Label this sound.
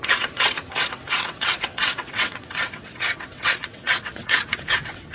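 ratchet wrench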